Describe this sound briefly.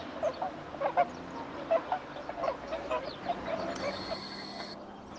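A flock of swans calling.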